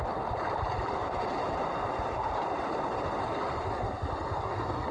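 Steady rush of water and wind as a sailing trimaran moves under sail in a light breeze, with no engine running.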